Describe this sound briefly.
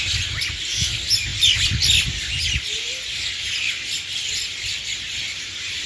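A large flock of birds chirping in a dense, continuous high chorus of overlapping short calls.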